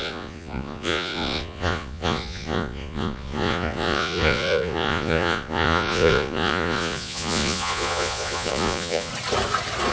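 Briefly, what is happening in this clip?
Pigs grunting in their pens, sometimes rising into short pitched calls.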